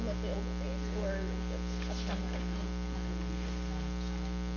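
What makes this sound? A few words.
mains hum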